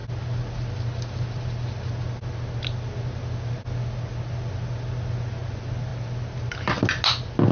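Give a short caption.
A steady low hum.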